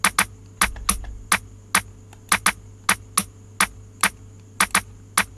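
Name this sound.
computer mouse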